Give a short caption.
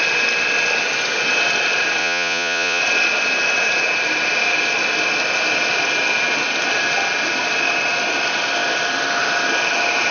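Steady mechanical whirring: a constant high whine over a hiss, unchanging throughout, typical of a small motor running.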